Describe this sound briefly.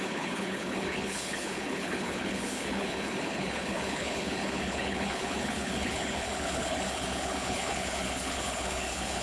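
Slow-moving loaded coal train's steel hopper cars rolling past.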